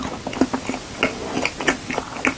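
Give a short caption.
Close-up chewing of a mouthful of honeycomb, with many irregular wet mouth clicks and smacks.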